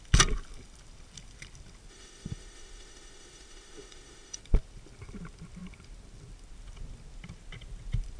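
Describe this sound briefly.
Muffled underwater water noise heard through a diving camera's housing, with scattered faint clicks and two sharp knocks.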